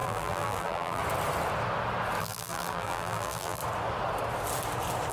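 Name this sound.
footsteps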